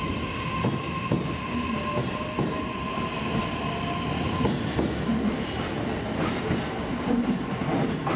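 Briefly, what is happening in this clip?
E131-1000 series electric train pulling out.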